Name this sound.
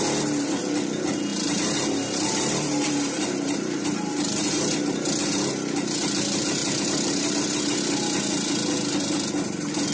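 motorcycle engine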